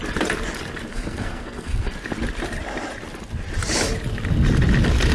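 Scott Genius full-suspension mountain bike rolling along a narrow, overgrown dirt singletrack: scattered clicks and rattles from the bike over the rough trail, a swish of bushes brushing past about four seconds in, and a low rumble that grows louder near the end.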